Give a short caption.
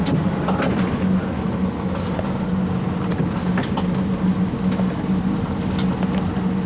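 City bus engine running steadily, heard from inside the bus, with a low even hum and a few short knocks and rattles scattered through it.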